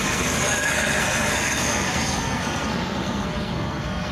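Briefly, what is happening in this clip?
Road traffic at an intersection: a steady hum of idling and passing cars.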